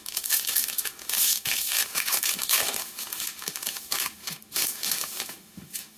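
The wrapper of a Panini Contenders trading-card pack being torn open and crinkled by hand: a run of sharp crackles and rustles that dies down about five and a half seconds in as the cards come out.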